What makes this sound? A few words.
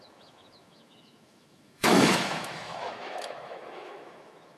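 revolver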